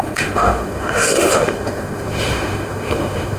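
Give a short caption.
Close-up mouth sounds of eating ripe mango: biting and sucking the soft flesh off the skin, with wet smacks, chewing and small clicks.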